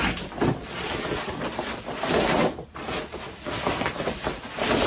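Rustling and handling noise of denim jeans being pulled out of a closet and shaken out, with a few light knocks.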